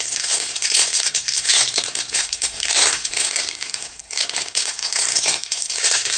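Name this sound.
plastic bag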